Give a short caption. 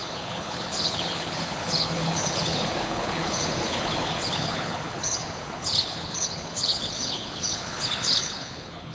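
Small birds chirping in short, repeated calls over steady outdoor background noise.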